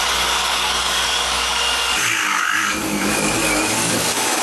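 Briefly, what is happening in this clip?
Corded electric drills running under load as a multi-purpose bit bores through metal.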